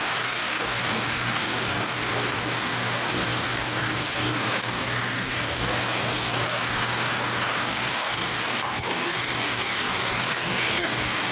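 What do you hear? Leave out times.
Meat rolls sizzling steadily on a hot flat-top griddle, with a few sharp clicks of metal tongs on the plate.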